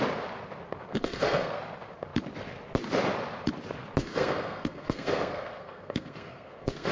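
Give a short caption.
Lesli Bulldozer firework cake firing.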